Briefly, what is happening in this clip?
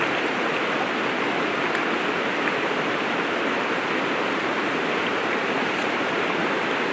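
River water flowing over rocks: a steady, even rush.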